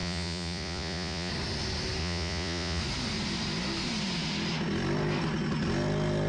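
Petrol cut-off saw cutting through sheet metal, its engine pitch dipping and rising again and again as the abrasive disc bites, over a steady grinding hiss.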